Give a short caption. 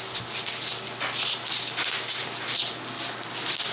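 Close-up handling sounds of dough prep: the crinkle and rustle of plastic food gloves, a plastic bench scraper cutting and tapping dough on a silicone mat, and dough pieces being pressed and shaped.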